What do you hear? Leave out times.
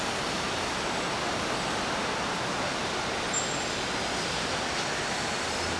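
City road traffic.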